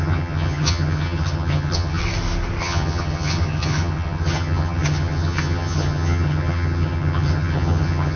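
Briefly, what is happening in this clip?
Close-miked eating sounds: fingers working rice and battered fried food on a plate.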